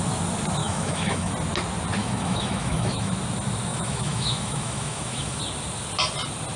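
Outdoor background with a steady low rumble and faint, short bird chirps. A sharp click about one and a half seconds in, and a metal clink near the end as a spoon scoops shortening into the cast iron Dutch oven.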